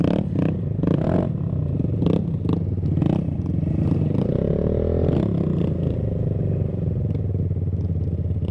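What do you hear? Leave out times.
Kawasaki Z125's small single-cylinder four-stroke engine running along a rough dirt trail, its pitch rising and falling as the throttle is worked.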